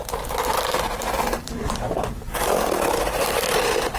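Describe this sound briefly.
A Spyderco folding knife's blade slicing along clear packing tape on a cardboard box: scratchy, tearing strokes in two long runs with a short pause between them.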